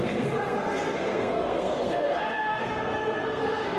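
Indoor futsal play: trainers squeaking on the sports-hall floor in several held squeaks, over players' shouts echoing in the hall.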